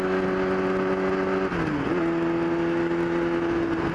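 Yamaha R6's inline-four engine running steadily under way. About two seconds in the revs drop sharply and settle a little lower, as it shifts up a gear.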